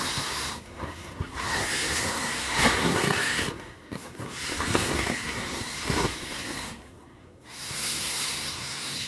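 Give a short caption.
Breath blown by mouth into the valve of an inflatable vinyl globe in about four long hissing puffs, with short pauses between them for breath. The thin plastic crinkles as it is handled and fills.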